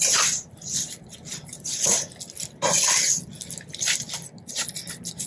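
Metal spoon stirring wheat gluten dough in a stainless steel bowl: irregular scraping, squishing strokes as the spoon drags through the dough and against the bowl. The dough is starting to tighten up as the gluten takes up the water.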